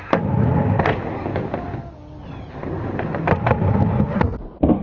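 Skateboard landing with a sharp clack about a third of a second in, then its wheels rolling with a rough rumble over coarse pavement. The rumble dies down around two seconds in and builds again as it rolls, and another clack of the board on the ground comes near the end.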